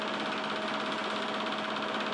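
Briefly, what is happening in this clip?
Film projector running: a steady mechanical whir with a constant hum, the sound of the old film being projected.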